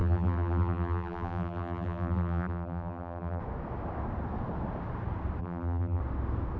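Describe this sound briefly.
Road traffic going past, with the hum of car engines under a steady road noise.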